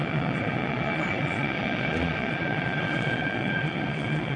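Dassault Rafale fighter jet taxiing with its twin jet engines at low power: a steady rushing noise with a constant high whine over it.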